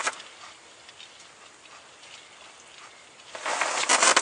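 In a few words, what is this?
clothing rustle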